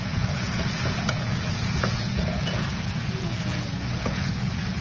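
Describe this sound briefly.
Rice noodles and vegetables sizzling in a nonstick frying pan while being stirred and tossed with a plastic turner, with scattered scrapes and clicks of the turner against the pan.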